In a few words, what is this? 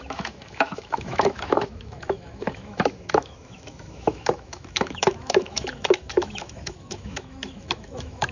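pestle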